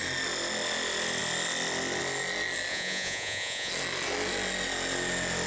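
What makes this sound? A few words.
polisher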